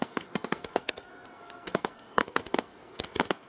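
Fireworks finale barrage: aerial shells bursting in rapid volleys, sharp bangs coming in quick clusters several to the second, densest near the end.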